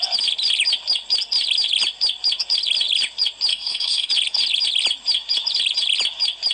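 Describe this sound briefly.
Ciblek alang-alang, a small prinia, singing a rapid, unbroken run of high chirps and trills.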